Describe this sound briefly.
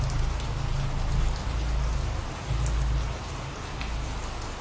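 Steady ambient rain falling, with scattered drops ticking sharply and a low rumble underneath.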